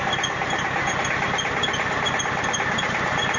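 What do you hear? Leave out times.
Motorized wet-rice grinder running steadily as soaked rice is milled into rice milk: a constant machine hum with a fast, regular ticking over it.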